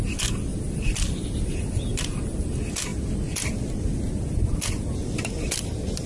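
Sharp single clicks and snaps, about nine at uneven intervals, from a baitcasting rod, reel and line being worked by hand to free a lure snagged on submerged wood, over a low outdoor rumble.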